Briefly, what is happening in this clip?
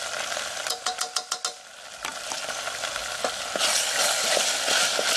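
Chili and spice paste sizzling as it fries in oil in a metal pot, a steady hiss with frequent pops and clicks as it is stirred with a wooden spoon.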